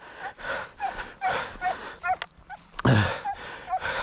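Hare hounds yelping in short, repeated cries, about two a second, over a person's heavy breathing; a louder breath about three seconds in.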